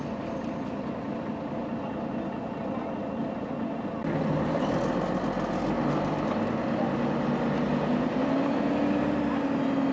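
Engine and running noise heard from inside a 1996 Scania CN113ALB city bus on the move. It gets louder suddenly about four seconds in, and an engine tone rises slightly near the end.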